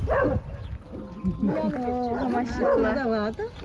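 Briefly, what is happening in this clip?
Women's voices calling and talking over one another, with a dog barking and whining among them.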